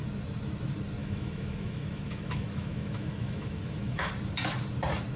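Steady low hum of a kitchen fan, with a couple of faint clicks and then four sharp knocks, about half a second apart near the end, of a utensil striking cookware.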